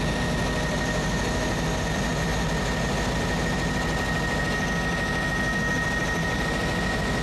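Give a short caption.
Helicopter engine and rotor noise heard from inside the cabin in flight.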